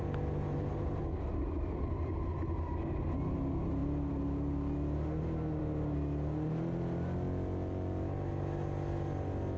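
Dirt modified's V8 engine, heard from inside the cockpit while racing on a dirt oval. The engine note falls and climbs twice as the throttle is eased and reapplied, feathered to find grip on a slick, loose track.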